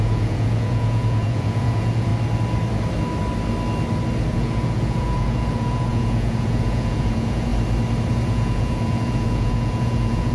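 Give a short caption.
Industrial washing machine running with its drum turning: a steady loud mechanical hum with a few constant higher whining tones over it.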